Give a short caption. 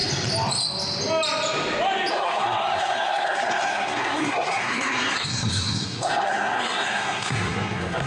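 Live basketball game sound: sneakers squeaking on the hardwood floor and the ball bouncing on the court, with indistinct shouts from the players.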